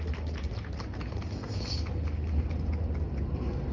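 Street ambience: a steady low rumble of traffic with scattered light clicks and taps, and a brief high-pitched sound about two seconds in.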